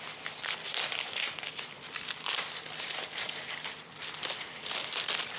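Thin plastic wrapping crinkling and rustling in the hands as it is peeled off a bare-root plant's roots, in irregular crackles with the sharpest about two and a half seconds in.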